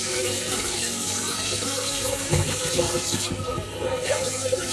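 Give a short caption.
A bathroom tap running steadily into a sink, with a few small knocks and splashes.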